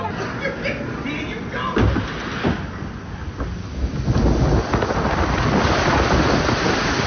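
Log flume boat going over the crest and down the big drop: wind rushing over the microphone and water rushing, building from about four seconds in. A single sharp knock about two seconds in.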